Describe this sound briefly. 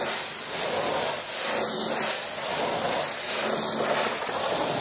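Pressure-washer spray hissing steadily against the truck.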